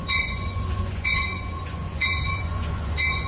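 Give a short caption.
Electric passenger train moving through the station.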